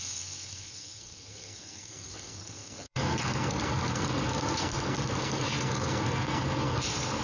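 Besan-batter-dipped bread sizzling on a hot iron tawa: a sharp hiss as the bread goes onto the hot pan that slowly fades, then, after a brief cut about two and a half seconds in, a louder steady sizzle with a low hum under it.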